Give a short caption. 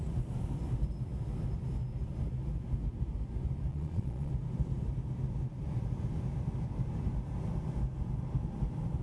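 Car driving steadily on a city road: a continuous low rumble of engine and tyre noise, with no sudden changes.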